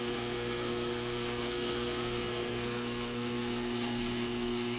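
A/C recovery and recharge station running steadily while it charges an automotive R134a system with refrigerant: an even mechanical hum with a low drone that holds level throughout.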